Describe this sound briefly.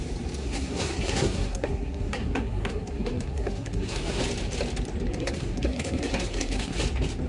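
Cobbler's sewing machine stitching through the leather upper of a shoe, with a rapid clatter of needle strokes.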